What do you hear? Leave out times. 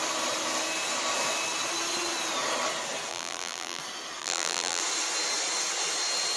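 Core cutting machine running with a 3-inch core bit boring into reinforced concrete: a steady high motor whine over a grinding noise.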